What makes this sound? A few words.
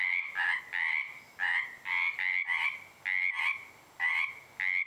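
frog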